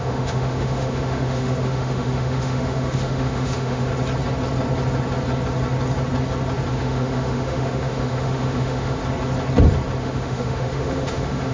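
Chevrolet Silverado pickup's engine idling steadily with a slight knock, on an engine that has just shown an oil-pressure warning. A single loud thump comes about nine and a half seconds in, and the engine stops near the end.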